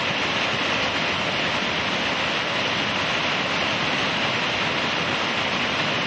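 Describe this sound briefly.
Fast river rapids rushing over rocks: a steady, unbroken wash of water noise.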